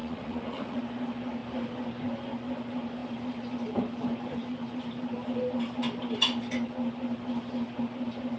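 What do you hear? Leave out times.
A steady low hum, with faint rustles and small clicks of fabric being handled during hand-sewing.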